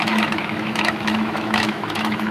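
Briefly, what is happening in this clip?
Laser-cut wooden Tinkineer marble machine running: steel ball bearings clicking and clattering along the wooden tracks and lifts, over a steady hum from the electric drive motor.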